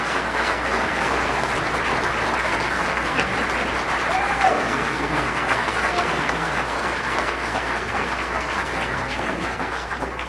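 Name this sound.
audience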